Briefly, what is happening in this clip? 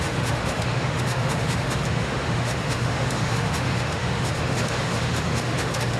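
Barbed felting needle jabbing repeatedly through core wool into a wool felting pad, a steady run of short pokes, over a low steady hum.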